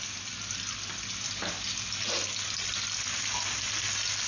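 Ginger-garlic paste sizzling and crackling in hot oil in a kadai, the sizzle slowly growing louder as the paste fries.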